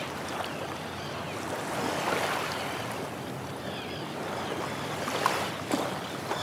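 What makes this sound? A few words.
sea waves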